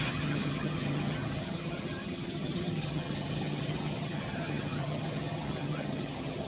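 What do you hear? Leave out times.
A motor vehicle engine running nearby, its pitch rising and falling slowly a few times.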